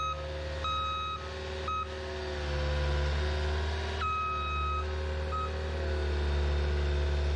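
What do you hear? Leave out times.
Diesel engine of heavy earthmoving equipment running steadily.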